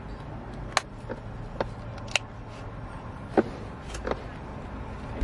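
Child car seat harness being fastened: the buckle tongues, chest clip and straps give several sharp, separate clicks. Near the end a steady low car rumble starts abruptly.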